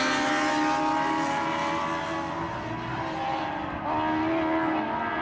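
A pack of mini sprint race cars running on a dirt oval, engines loud as they pass close and then fading as they move away. About four seconds in, an engine note rises as a car accelerates.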